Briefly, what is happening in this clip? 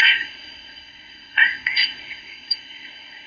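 Scattered short chirps and a few sharp clicks, spaced irregularly, with quiet between them.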